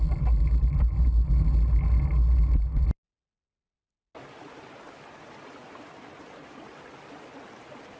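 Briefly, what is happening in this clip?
Steady rumbling noise with a strong low hum and no clear events.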